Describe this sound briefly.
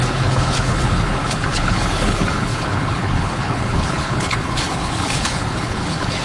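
Honda Vezel heard from inside the cabin, moving slowly.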